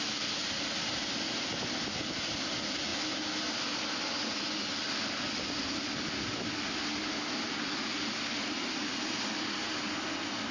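Boeing 777's twin turbofan engines running steadily, an even jet noise with a constant low hum underneath.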